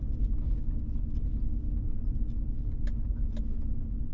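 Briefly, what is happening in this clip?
2011 Chevrolet Silverado 1500's 5.3 L V8 pickup driving slowly on a dirt road, heard from inside the cab as a steady low rumble of engine and tyres.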